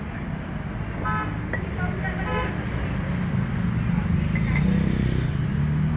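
Road traffic: two short vehicle horn toots, about a second in and again about two and a half seconds in, over a steady low engine rumble.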